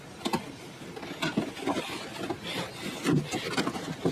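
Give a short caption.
Irregular clicks, knocks and rubbing of plastic interior trim panels and carpet being handled and pressed back into place in a 2004 Honda Civic.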